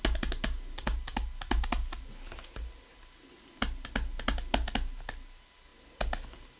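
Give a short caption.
Stylus tapping and scratching on a tablet screen during handwriting: a run of irregular clicks and soft knocks.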